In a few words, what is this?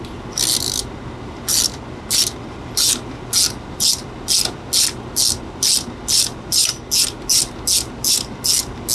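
ratchet wrench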